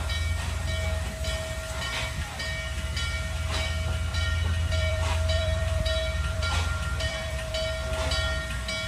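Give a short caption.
Norfolk & Western steam locomotive standing under steam: a steady whine with a regular ticking beat over a low rumble.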